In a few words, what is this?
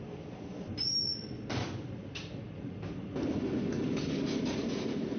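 diesel train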